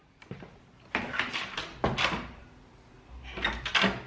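Interior door being opened with a newly fitted lever handle: the latch clicks and the door knocks a few times, about a second in, at two seconds and again near the end. The new handle replaces one whose internal spring had broken, and its latch now works freely.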